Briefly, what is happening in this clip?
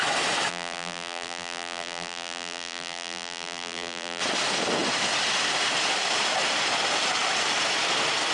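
Loram shoulder ballast cleaner working its way along the track, its digging wheel, conveyors and rail cars running: a steady, dense rushing noise of machinery and ballast.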